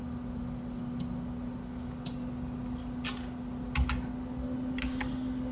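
Isolated computer keyboard key presses and mouse clicks, roughly one a second with a quick double click about four seconds in, over a steady low electrical hum.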